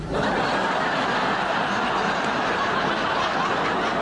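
Studio audience laughing, breaking out suddenly about a third of a second in and carrying on steadily.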